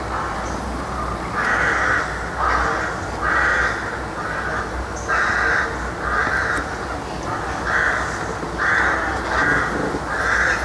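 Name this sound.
crow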